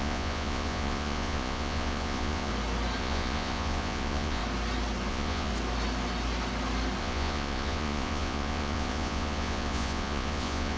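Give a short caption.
Air conditioner running with a steady low hum and even hiss.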